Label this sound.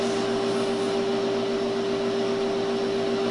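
lab equipment hum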